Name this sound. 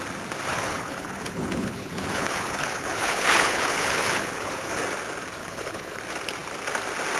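rain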